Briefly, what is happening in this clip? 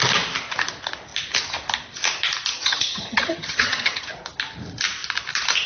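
A small plastic packet holding a sterile piercing earring, handled and worked open by fingers: a quick, irregular run of small crinkles and clicks.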